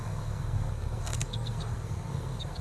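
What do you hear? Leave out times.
Baby chick cheeping.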